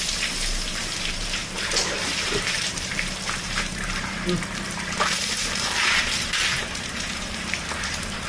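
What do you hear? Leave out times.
Water trickling and splashing in a muddy puddle around an elephant being bathed.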